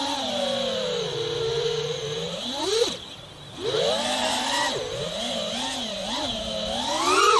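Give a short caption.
FPV quadcopter's brushless motors whining. The pitch keeps swooping up and down as the throttle is punched and chopped through flips and dives.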